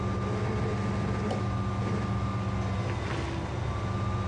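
Heavy vehicle's engine idling: a steady low hum with a thin steady whine above it, and a faint tick about one and a half seconds in.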